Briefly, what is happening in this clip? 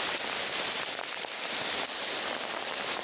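Heavy rain falling, a steady hiss with many separate drops hitting close by.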